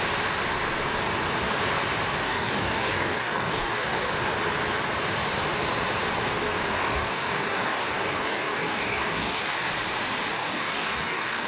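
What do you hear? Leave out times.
Boeing 737-800's CFM56-7B jet engines running: a loud, steady rushing noise with a faint high whine over it.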